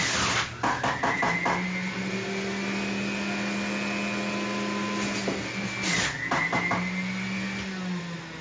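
Electric juicer motor running with a steady whine that dips in pitch as produce is pushed down the chute, followed by a quick clatter of the pieces being shredded: once for cauliflower, then again for a cucumber. Near the end the motor is switched off and winds down, its whine falling in pitch and fading.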